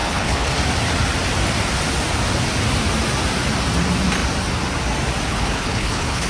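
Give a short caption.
Steady city traffic noise from cars driving on wet streets below, with a constant low rumble.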